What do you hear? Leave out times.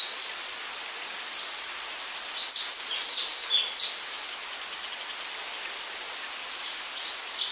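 Small birds chirping and twittering in bursts of quick, high notes, several clusters coming and going, over a steady background hiss.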